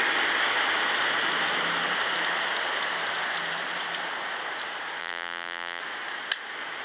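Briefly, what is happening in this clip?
Steady rush of heavy rain mixed with the take-off engine noise of an Airbus A321neo's Pratt & Whitney PW1100G geared turbofans, slowly fading as the jet climbs away into the cloud.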